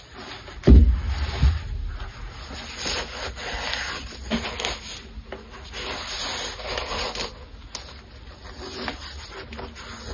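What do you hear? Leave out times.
Gloved hands rubbing and handling a sneaker's upper and laces: soft, irregular rustling and scratching.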